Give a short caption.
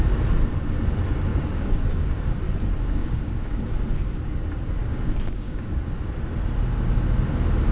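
Hino HU3K city bus heard from inside the passenger cabin while under way: a steady deep engine rumble with road noise.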